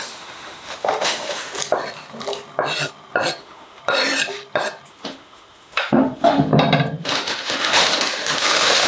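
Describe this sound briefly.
A stainless steel saucepan and utensils clatter and knock while sliced carrots go into a pot of simmering water.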